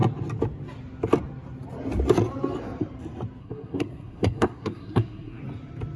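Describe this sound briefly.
New internal oil filter of a Mercedes dual-clutch automatic transmission being handled and pushed into place on the valve body: irregular sharp clicks and knocks of plastic and metal parts.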